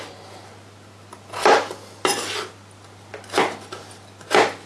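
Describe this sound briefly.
Chef's knife chopping raw potato on a plastic cutting board.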